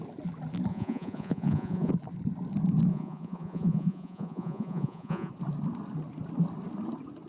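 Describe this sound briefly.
Muffled underwater sound picked up by a submerged microphone: a low, churning rumble of water moving around it, swelling and fading irregularly, with a faint steady high tone behind it.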